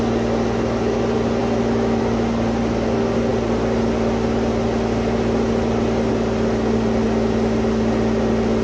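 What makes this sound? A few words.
skid steer engine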